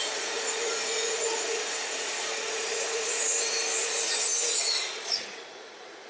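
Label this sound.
power tool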